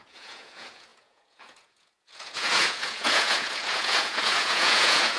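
Plastic wrapping rustling and crinkling as a handbag is handled and pulled out of its packaging. The crinkling starts about two seconds in and stays dense and steady, after fainter scattered rustles.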